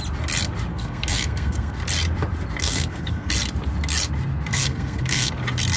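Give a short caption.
Ratcheting wrench clicking in short strokes as it loosens the upper mounting nut of a car's rear shock absorber.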